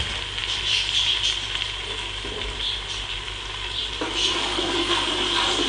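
Onions, tomatoes and ginger-garlic paste sizzling in hot oil in an aluminium pressure cooker: a steady frying hiss with scattered crackles. A lower background rumble joins about three and a half seconds in.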